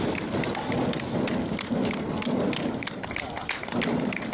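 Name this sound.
blast and applause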